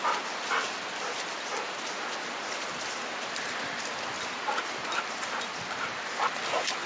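Dogs at play giving short, high barks now and then, more of them near the end, with a couple of sharp taps among them.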